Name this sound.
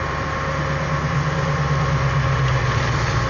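vehicle engine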